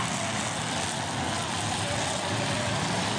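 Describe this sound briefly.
Engines of several full-size demolition derby cars running hard together, their pitch rising and falling as they are revved.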